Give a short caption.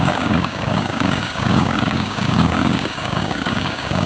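Hands mixing damp feeder groundbait in a plastic bucket.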